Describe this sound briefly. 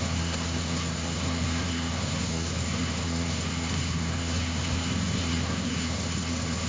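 Briggs & Stratton single-cylinder four-stroke engine on a Lawn-Boy commercial walk-behind mower running at a steady speed, being run longer to warm up after its rebuild.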